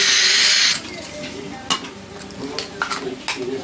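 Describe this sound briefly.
Butane gas squirted from a refill can into the tank of a Topex 44E106 mini gas torch: two loud hissing bursts.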